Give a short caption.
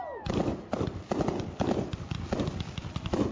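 Aerial fireworks display: a rapid, continuous barrage of shell bursts and crackling.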